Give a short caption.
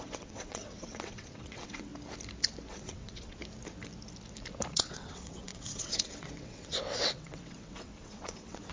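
A person eating close to the microphone: bites and chewing of fried khinkali and green onion. Crisp crackles are scattered throughout, with a few louder crunches.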